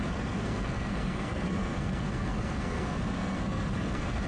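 Car driving along a wet highway: a steady, even rush of tyre and wind noise.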